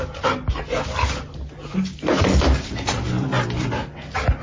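A puppy barking at a cat in short, sharp yaps, loudest about halfway through, with one more yap near the end.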